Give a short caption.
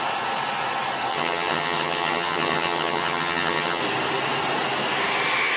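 Steady rushing noise of jet engines.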